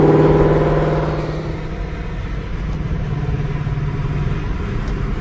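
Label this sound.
car exhaust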